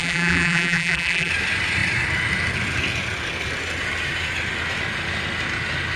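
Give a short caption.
Battery-powered Trackmaster toy train's motor and plastic gears whirring steadily as it runs along the plastic track.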